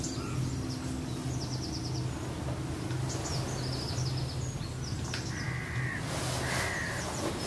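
Birds calling across open water: quick high chirps and trills of small birds throughout, and two short louder calls about a second apart near the end, over a faint steady low hum.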